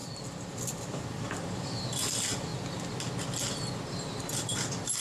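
Small metal lens parts clicking and rattling lightly as they are picked out of a heap by hand, a few scattered clicks with a small cluster a little past two seconds in and another near the end.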